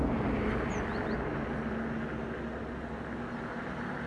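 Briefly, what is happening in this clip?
Road traffic going past, several vehicles in turn, each swelling up and fading away.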